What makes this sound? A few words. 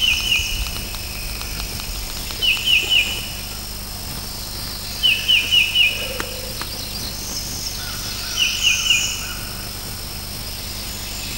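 songbird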